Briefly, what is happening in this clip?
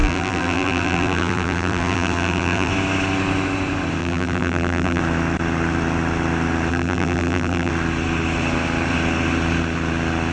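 Gyrocopter's Subaru EA-81 flat-four engine turning a Warp Drive propeller through an NSI reduction gearbox, running steadily at cruise power in flight, with wind rushing past the open seat.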